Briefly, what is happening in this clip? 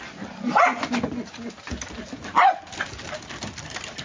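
A dog barking in play.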